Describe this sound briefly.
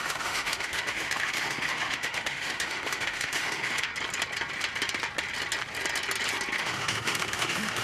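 A film reel rolling over rough, stony dirt ground, a continuous dense rattle and scrape.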